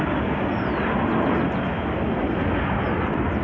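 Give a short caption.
Wind blowing across a phone's microphone: a loud, steady rush of noise, heaviest in the low end.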